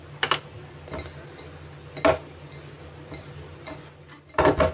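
Hand mixing crumbly biscuit-powder dough in a glass bowl, with irregular sharp clicks and knocks against the glass. The loudest comes about two seconds in, and a quick pair near the end.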